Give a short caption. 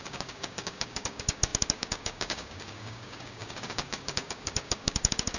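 Echolocation calls of an Alashanian pipistrelle (Hypsugo alaschanicus), heard as rapid trains of dry clicks.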